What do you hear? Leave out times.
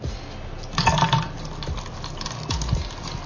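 Liquid sloshing and pouring in plastic bottles as rehydration shakes are mixed, in two bursts.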